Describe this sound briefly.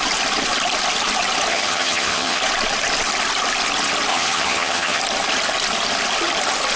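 Small tiered cement tabletop fountain running, water trickling steadily from pot to pot into the basin.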